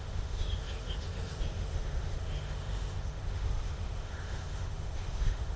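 Wind rumbling on the phone's microphone outdoors, with a few short bird chirps about a second or two in.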